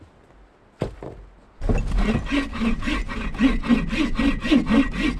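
A thump about half a second in, then a folding bow saw cutting through a log with quick, steady back-and-forth strokes from about one and a half seconds in.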